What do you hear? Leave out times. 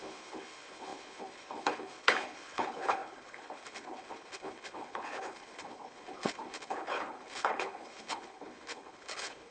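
Puréed tomato sizzling in hot oil and masala in a non-stick kadai.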